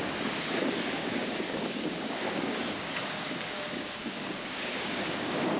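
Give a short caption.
Steady rush of wind and waves heard from the deck of a sailboat under way under reefed sail, with wind gusting across the microphone and the level swelling and easing.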